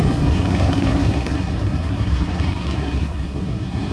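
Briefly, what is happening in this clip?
A pair of Class 37 diesel locomotives with English Electric V12 engines, working under power as they move past the platform.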